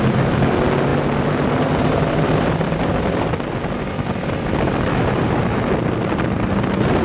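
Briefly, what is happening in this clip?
Dirt-track street stock race car's engine running hard at racing speed, heard from inside the cockpit.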